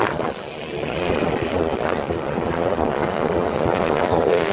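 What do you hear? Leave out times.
Motorcycle engine running while riding along a road, with wind rushing over the microphone.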